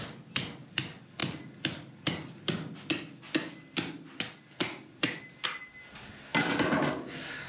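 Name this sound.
cleaver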